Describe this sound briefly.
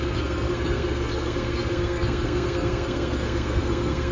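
2001 York 2-ton air conditioner running steadily: a constant hum with fan noise. Faint high chirps come in short runs several times.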